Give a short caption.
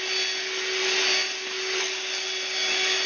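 Dirt Devil AccuCharge BD10045RED cordless hand vacuum running steadily with a constant whine.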